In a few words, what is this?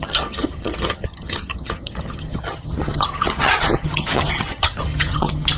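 chewing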